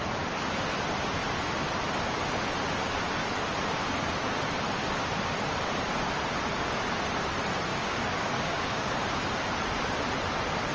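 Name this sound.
rushing water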